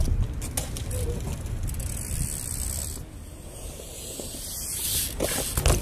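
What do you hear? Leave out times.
Irregular hissing and rumbling noise, typical of wind buffeting the microphone outdoors, with indistinct distant voices at times.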